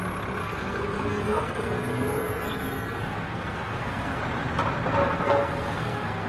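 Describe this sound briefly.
City road traffic: a steady wash of passing vehicles, with the engines of heavy vehicles rising and falling in pitch.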